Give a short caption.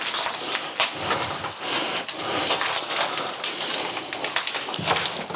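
Footsteps crunching and crackling irregularly over a debris-strewn floor.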